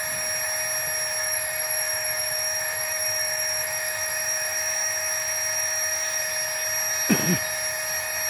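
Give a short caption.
Flextail mini battery air pump running with a steady whine over a rush of air.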